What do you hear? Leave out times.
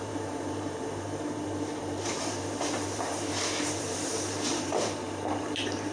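A man drinking a sip of pilsner and tasting it: scattered soft wet mouth sounds, swallowing and lip-smacking.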